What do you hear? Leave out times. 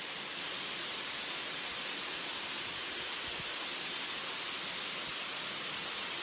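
Water of a tall waterfall rushing.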